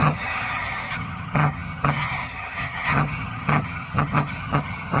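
Scania 113 truck's diesel engine idling, blipped with short throttle stabs at uneven intervals of about half a second to a second.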